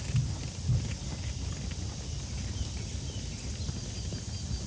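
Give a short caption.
Horse hoofbeats on a sand arena.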